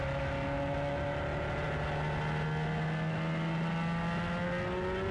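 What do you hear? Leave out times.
Four-rotor Mazda 26B rotary engine in a Holden FJ accelerating hard.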